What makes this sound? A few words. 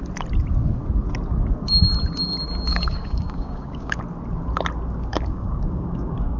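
fishing bell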